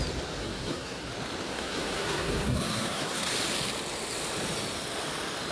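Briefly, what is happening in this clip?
Sea surf washing and breaking against the rocks of a shoreline cliff.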